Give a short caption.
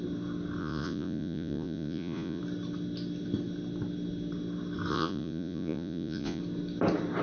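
A person eating macaroni with chopsticks: quiet chewing, with scattered sharp clicks and knocks of chopsticks and crockery.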